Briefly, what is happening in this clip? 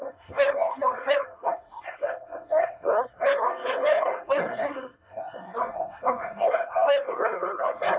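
Several dogs barking and yelping almost without pause, a loud run of overlapping yips, barks and howls.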